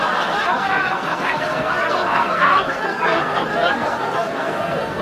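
Studio audience laughing, many voices at once, heaviest at the start and slowly dying down.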